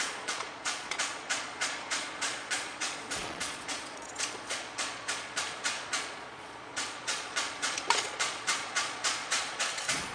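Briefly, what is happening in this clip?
Thin scored glass being snapped off bit by bit with hand pliers.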